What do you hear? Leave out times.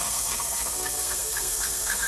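Jeweller's piercing saw cutting through thin metal sheet for a monogram pendant, in steady back-and-forth strokes that each carry a high ringing note, over a steady hiss.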